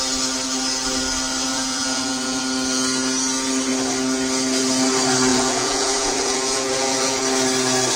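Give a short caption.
Oscillating multi-tool cutting into the thin steel-sheet housing of a sealed B&W Protax 375 coax switch.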